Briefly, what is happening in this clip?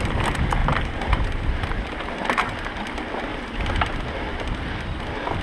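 Mountain bike riding fast over a dirt trail, heard from a camera on the rider.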